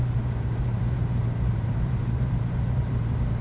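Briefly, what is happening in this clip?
Steady low hum and rumble inside a Tokaido Shinkansen carriage as it arrives at a station platform.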